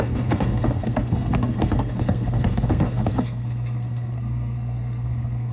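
Quick, irregular metal clicks and taps from a covered steel wok and its lid for about three and a half seconds, over a steady low hum that runs on alone after the clicks stop.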